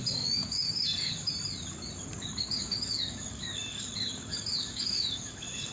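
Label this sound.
killdeer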